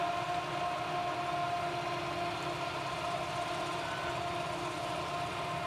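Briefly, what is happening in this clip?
Claas Jaguar 970 forage harvester, a V8 machine, running under load as it chops millet, alongside a tractor hauling the silage trailer. Steady machinery noise with a held whine of several tones over it.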